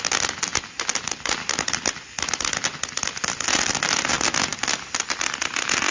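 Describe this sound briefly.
Santan Fireworks Panther Attack 500-gram fountain spewing sparks and crackling stars.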